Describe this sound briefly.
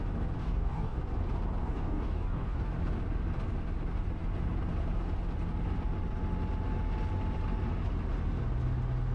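Class A motorhome cruising at freeway speed, heard from inside the cab.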